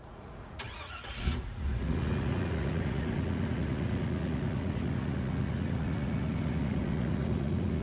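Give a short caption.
A few clicks and knocks of handling in the cab.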